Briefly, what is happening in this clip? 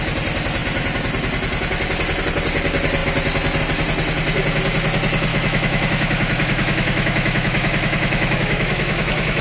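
Heavy rain falling on wet ground and flood water, a steady noisy hiss with a few scattered thumps.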